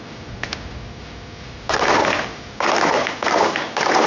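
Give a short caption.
Gunshots from two shooters alternating rifle and pistol fire while advancing.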